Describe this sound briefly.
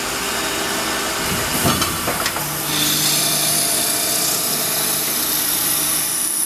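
Automatic padlock drilling machine running through its cycle: a knock as the rotary table indexes.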